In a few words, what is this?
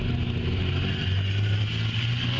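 race car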